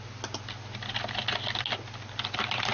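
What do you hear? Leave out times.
Typing on a USB computer keyboard.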